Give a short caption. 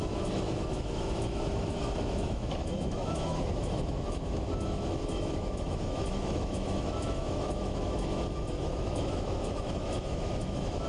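Motorcycle riding through rain: steady engine and wind noise, with many small ticks of raindrops hitting the windscreen close to the microphone.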